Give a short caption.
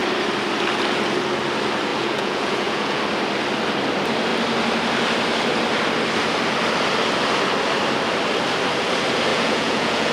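Steady rush of choppy sea water and wind, with a faint, slowly wavering motor hum underneath.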